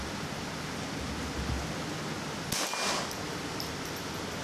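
A single .22 LR shot from a Ruger 10/22 rifle about three seconds in, sharp and followed by a brief ring, over a steady background hiss.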